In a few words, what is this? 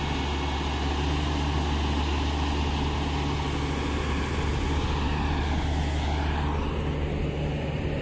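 diesel engine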